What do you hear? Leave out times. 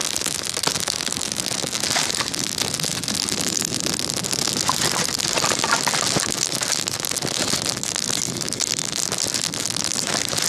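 Small fire of birch bark and dry sticks crackling as it catches.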